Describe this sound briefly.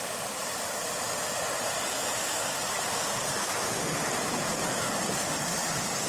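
Surf breaking and washing up a sandy beach.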